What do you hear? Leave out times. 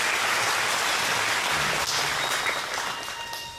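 Congregation applauding.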